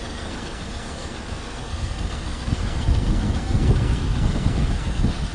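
A vehicle engine idling, low and steady, getting louder about one and a half seconds in.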